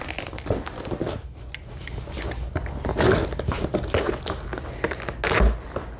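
Cardboard box being torn open by hand: packing tape and cardboard flaps ripping and crinkling in short bursts, with a thump near the end.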